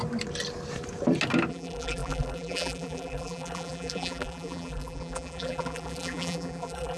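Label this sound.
livewell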